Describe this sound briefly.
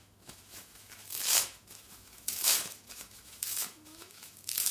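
A dry sheet of nori seaweed being torn and crumpled by hand.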